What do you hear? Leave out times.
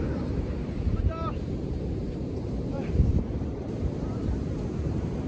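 Sea surf breaking and washing up on a sand beach, with wind rumbling on the microphone.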